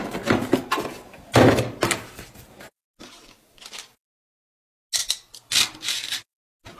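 Hand tools and a hard plastic tool case knocking and clattering as tools are handled, with a heavy thunk about one and a half seconds in. Near the end, a short scratchy rattle of small metal nails and plastic packaging.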